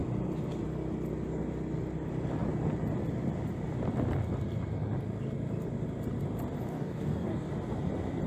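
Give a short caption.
Motor scooter's small engine running steadily while riding, with road and wind noise.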